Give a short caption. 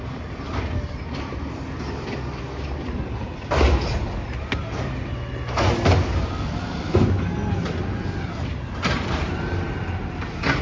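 Automated side-loader garbage truck running and moving along the street, its engine rumbling steadily under a whine that rises and falls.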